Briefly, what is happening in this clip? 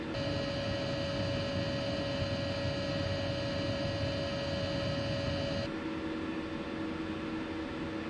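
Eberspächer Airtronic diesel air heaters running at full power, the sound cutting between two units: the Airtronic 1 with a steady higher whine, and the Airtronic 3 with a lower steady hum.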